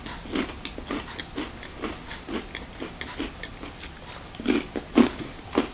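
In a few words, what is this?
chewing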